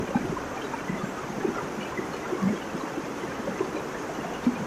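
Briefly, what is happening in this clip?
Mountain stream flowing over rocks in small cascades: a steady wash of water with constant small gurgles and splashes.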